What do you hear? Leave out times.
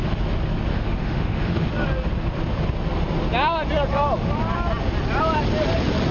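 Loud, steady rush of aircraft engine and wind noise inside a small jump plane's cabin, the door open for the jump.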